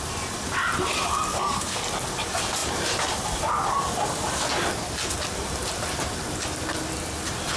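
Yellow Labrador retriever puppy whining briefly, once about half a second in and again about three and a half seconds in, among scattered short sharp ticks.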